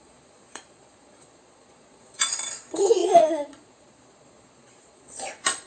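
A young boy laughs in a short breathy burst about two and a half seconds in, lasting about a second. There is a faint click about half a second in and two sharp clicks near the end.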